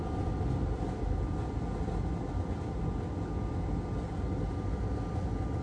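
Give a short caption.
Soldering fume extractor fan running steadily, an even whir with a faint steady tone in it.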